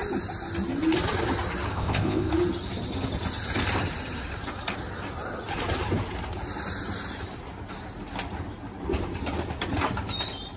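Young racing pigeons' wings flapping as they fly about and land, with low pigeon cooing in the first few seconds.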